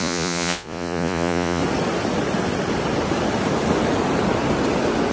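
Muddy floodwater rushing, a steady loud noise. It breaks off sharply about half a second in and gives way to a similar rush of floodwater.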